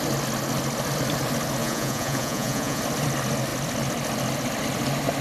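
Tractor diesel engine running steadily to drive a gearbox water pump, with water gushing out of a 5-inch delivery pipe at full flow.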